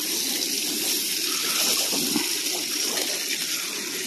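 Oil sizzling steadily in a small frying pan as breaded walleye fillets fry in it: a continuous, even hiss.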